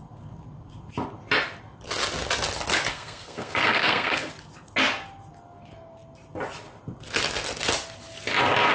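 A deck of large oracle cards being shuffled by hand: repeated bursts of card-on-card rustling, with a sharper slap about five seconds in.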